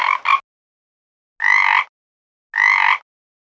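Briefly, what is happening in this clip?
Frog croaking.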